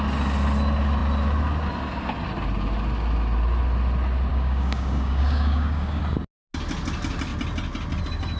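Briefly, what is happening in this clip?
Caterpillar motor grader's diesel engine running close by as the grader works gravel with its blade, a steady low drone.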